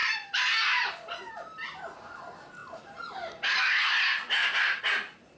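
Month-old Shiba Inu puppies yelping and whining in high squeals. Two loud cries come at the start and three more near the end, with fainter whimpering squeaks between them.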